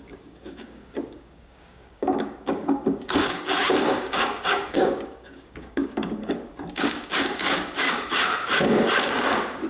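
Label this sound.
impact driver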